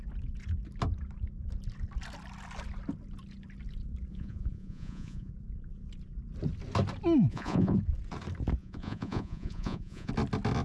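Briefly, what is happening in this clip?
Small knocks and rustles of a fisherman hauling a hand line in over the side of a wooden outrigger boat, over steady wind and water noise.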